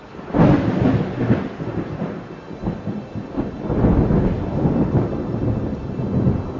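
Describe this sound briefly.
Thunder.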